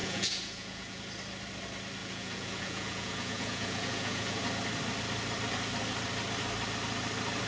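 An engine running steadily with a low hum. It cuts off abruptly near the end, and a siren's falling wail takes over.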